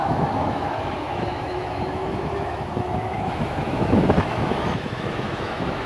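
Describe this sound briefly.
Boeing 767-200 jet engines running at high thrust as the airliner begins its takeoff roll and pulls away.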